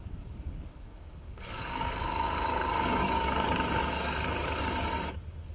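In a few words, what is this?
power drill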